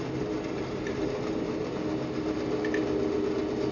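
Jet 14-inch bandsaw, refitted with a treadmill motor on a speed controller, just started and running with a steady hum. The sound swells in the first moment as the wheels come up to speed, then holds even.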